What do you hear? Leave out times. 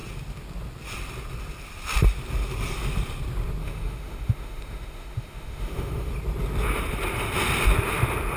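Wind buffeting the microphone, with rustling of the speed wing's nylon fabric being handled.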